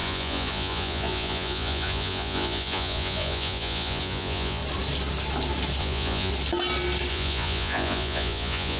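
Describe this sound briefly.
Sliced onions sizzling in hot oil in an aluminium pot, being sautéed on a high flame.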